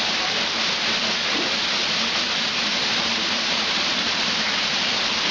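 Steady heavy rain falling onto standing floodwater, an even, unbroken patter.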